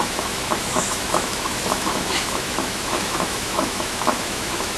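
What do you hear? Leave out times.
Guinea pig with dental malocclusion chewing food.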